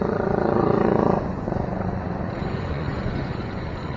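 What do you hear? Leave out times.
Passing motor-vehicle traffic and wind on a bicycle-mounted microphone.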